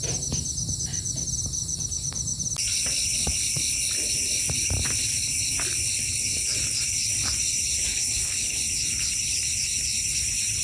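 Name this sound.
insects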